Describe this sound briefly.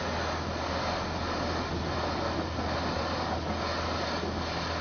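Steady outdoor background noise: an even hiss over a constant low hum, with no distinct events.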